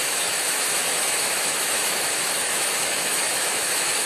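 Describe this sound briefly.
Heavy rain hammering on a corrugated tin roof: a dense, steady hiss of countless drops on the metal, with no single hits standing out.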